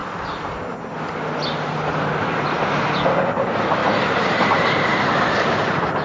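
Traffic crossing the highway bridge overhead: a rushing vehicle noise that grows steadily louder, with a faint hum and tyre whine in it.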